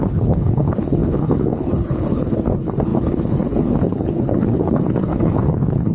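Wind buffeting the microphone over a motorcycle engine running at road speed, a steady rushing din. Near the end, a few short rising chirps cut through.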